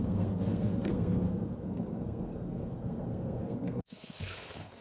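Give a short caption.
Inside a moving car.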